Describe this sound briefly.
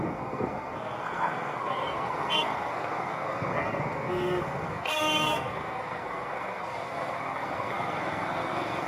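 Busy road traffic heard from a moving motorbike: steady engine and road noise with several short horn toots.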